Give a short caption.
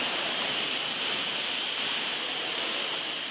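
Steady rushing and churning of choppy water in an indoor wave-tank training pool.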